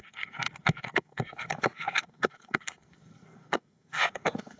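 Stylus tapping and scratching on a tablet screen as a word is handwritten: a quick run of sharp clicks with scratchy strokes between them, pausing briefly about three seconds in before starting again.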